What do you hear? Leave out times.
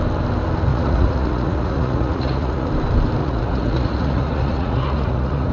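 Steady low rumble of a car driving at road speed, engine and tyre noise heard from inside the cabin.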